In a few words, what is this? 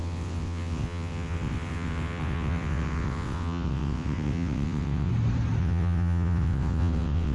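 car traffic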